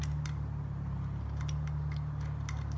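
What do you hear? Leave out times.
Scattered light metallic clicks and ticks of an Allen key working against a turbocharger's dynamic seal plate inside the bearing housing as it is pushed out from the inside, over a steady low hum.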